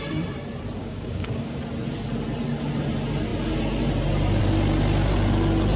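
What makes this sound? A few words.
vehicle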